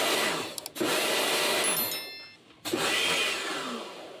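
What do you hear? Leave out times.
Portable pressure washer spraying the air conditioner's indoor coil in four bursts as its trigger is squeezed, the motor running under the hiss of the water jet. The last burst dies away slowly.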